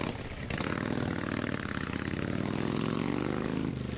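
A small motorcycle engine running past close by. Its note rises about a second in, then holds and fades out just before the end.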